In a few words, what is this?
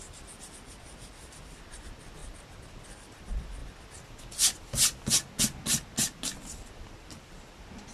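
eraser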